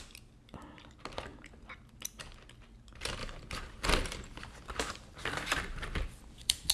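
Close-miked chewing gum: irregular wet clicks, smacks and crackles of gum being chewed, with a sharper snap near the end.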